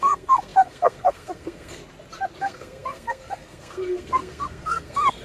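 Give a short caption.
Dachshund puppies whimpering and squeaking.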